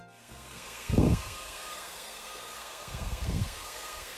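Electric hair dryer blowing steadily, a hiss with a thin high whine. Two loud low rumbles break through it, about a second in and again around three seconds.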